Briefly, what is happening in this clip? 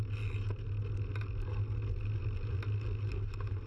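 Mountain bike rolling over a dirt trail, heard from a camera mounted on the bike: a steady low rumble of wind buffeting and knobby-tyre noise.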